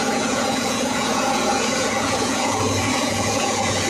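Steady workshop background noise: an even low hiss with a faint hum and no distinct event.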